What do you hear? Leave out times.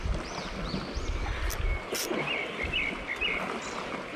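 Boat engine running low.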